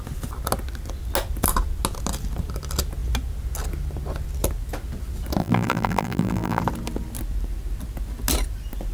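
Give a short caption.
Small hand tools and fingers clicking and tapping irregularly on an iPhone 12's aluminium frame and internal metal brackets during disassembly, with a few louder sharp clicks.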